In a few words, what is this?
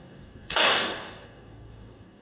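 air rifle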